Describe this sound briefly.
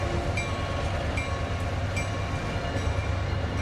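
Amtrak Siemens ACS-64 electric locomotive moving slowly through the station switches: a steady low rumble with a steady hum over it and scattered clicks from the wheels over the switch work.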